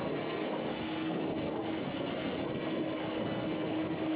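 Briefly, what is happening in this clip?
Airbus A330 twin jet engines running steadily as the airliner taxis past, a high whine over a continuous rush.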